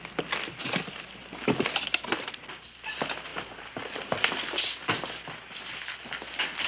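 Boot footsteps on wooden floorboards, irregular knocks and scuffs as two men walk into a room through an open door.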